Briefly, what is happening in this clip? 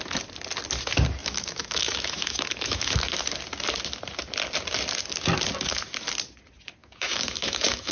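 Plastic shrink-wrap on a cardboard box crinkling and tearing under the fingers as it is handled and picked open.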